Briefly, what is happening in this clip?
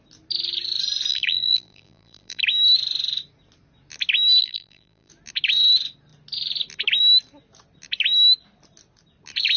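Ashy tailorbird calling over and over.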